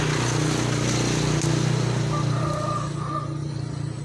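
A motor vehicle's engine passing nearby: a steady hum that swells over the first second and then slowly fades. About one and a half seconds in comes one sharp snip of pruning shears cutting through a grape bunch's stem.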